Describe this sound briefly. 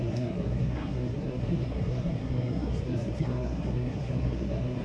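Passenger ferry's diesel engines running at cruising speed: a steady deep drone that throbs at a regular rate, with a constant hum above it.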